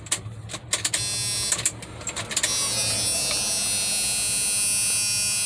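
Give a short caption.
Ignition key of a 1993 Dodge Power Ram 150 being switched on and off several times in quick succession, giving a string of short clicks and bursts.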